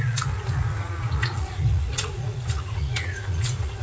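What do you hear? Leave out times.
Hands mixing and scooping watery rice in steel bowls: scattered soft clicks and taps against the metal, over a low steady hum.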